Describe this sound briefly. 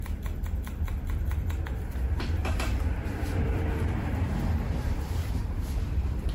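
Barber's scissors snipping hair.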